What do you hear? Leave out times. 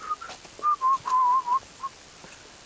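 A person whistling a tune: short phrases of clear single notes, each with a slight waver, stepping up and down through a moderate pitch range, with brief pauses between phrases.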